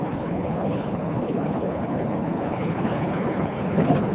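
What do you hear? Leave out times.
Steady road and engine noise heard from inside a vehicle travelling at speed on a highway.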